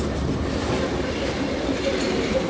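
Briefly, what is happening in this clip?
Pan Am Railways freight train led by six diesel locomotives approaching and growing steadily louder.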